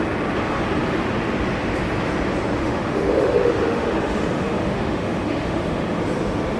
Messe Berlin - elevator area
Messe Berlin during Linux Day, hall 7, elevator area
Berlin, Deutschland